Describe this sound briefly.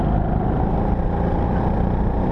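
Go-kart engine heard from onboard at speed, running loudly throughout, its pitch rising and falling several times with the throttle.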